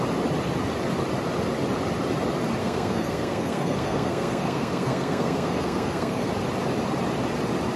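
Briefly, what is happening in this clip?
Water of a shallow, rocky stream running over stones in small riffles and cascades: a steady, even rush.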